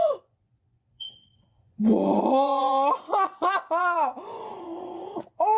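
A young woman's wordless excited cries of delight: one drawn-out cry that breaks off, a pause of about a second and a half, then a long run of high, wavering squeals that rise and fall in pitch.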